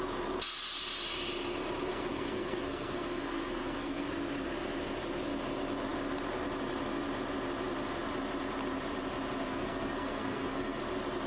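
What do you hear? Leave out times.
Train heard from inside the carriage as it comes into a station and stands: a steady low running hum.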